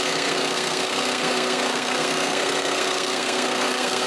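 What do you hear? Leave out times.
Woodland Mills HM130 portable bandsaw mill running steadily, its gas engine driving the band blade through a shagbark hickory log as the head is pushed along the cut.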